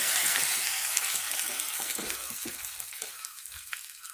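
Curry leaves sizzling and crackling in smoking-hot oil in a small tempering ladle with mustard seeds and dried red chillies. The sizzle is loud at first and dies down steadily.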